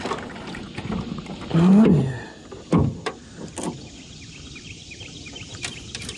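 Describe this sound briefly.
Knocks and handling noise in a small fishing boat as a bass is brought aboard.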